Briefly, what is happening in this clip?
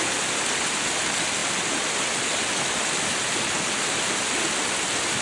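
River waterfall crashing on the rocks below: a steady, unbroken rush of falling water.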